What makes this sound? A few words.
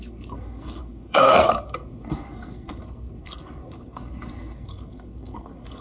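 burp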